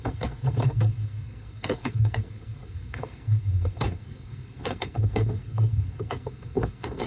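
Fingers handling a cardboard headset box: soft, irregular clicks and taps with low thuds as it is gripped and turned in the hands.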